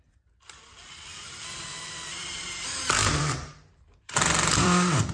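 A cordless DeWalt Xtreme driver drives a self-tapping screw through a steel spring hinge into a metal door frame. The motor starts about half a second in and runs steadily as the screw cuts in, then comes two louder, shorter bursts near the end as the screw is driven home.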